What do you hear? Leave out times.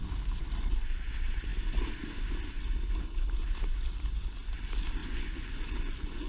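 Snowboard sliding down a groomed slope, its edges scraping the snow, under a steady low rumble of wind on an action camera's microphone.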